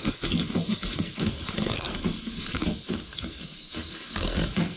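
A series of irregular knocks and thumps, some sharper and clicking, with short quieter gaps between them.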